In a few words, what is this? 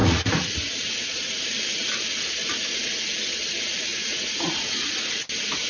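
water tap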